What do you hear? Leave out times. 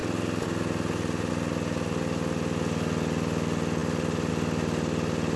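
Briggs & Stratton PowerBuilt 12.5 riding-mower engine running steadily after a carburetor cleaning and oil change, no longer stalling.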